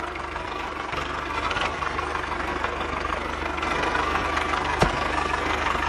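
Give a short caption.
Steady engine running sound with a low knock as the miniature toy tractor drives along pulling its trolley.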